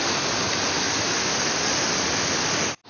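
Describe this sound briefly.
Whitewater cascade rushing steadily over rocks.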